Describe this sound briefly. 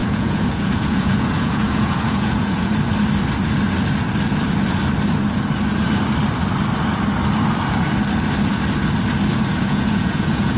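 Steady engine and tyre noise of a vehicle driving at highway speed, with an even low hum.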